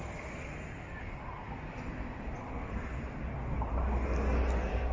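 Busy city street ambience: steady traffic noise from cars passing on the avenue, with a deeper low rumble swelling about four seconds in.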